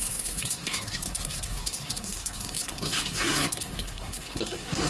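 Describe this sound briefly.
Bolani frying in hot oil in a wok over a wood fire: steady sizzling with crackling from the burning wood and scattered clicks of a fork and spatula on the pan.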